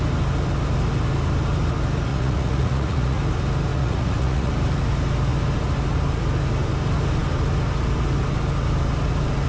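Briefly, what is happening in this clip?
Helicopter running: a steady, loud engine and rotor noise with a low hum beneath a broad hiss.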